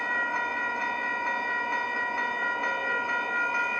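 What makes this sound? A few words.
crossing bell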